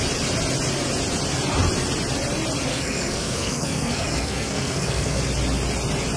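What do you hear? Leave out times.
Heavy rain pouring down.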